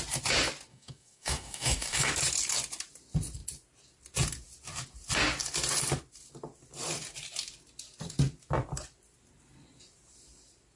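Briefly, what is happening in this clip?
Dry papery onion skin being peeled and torn off by hand, in irregular short bursts of tearing and rustling.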